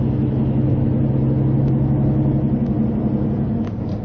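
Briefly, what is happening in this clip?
Road vehicle's engine and tyre noise heard from inside the cabin: a steady drone whose pitch steps up and down as the vehicle speeds up and slows.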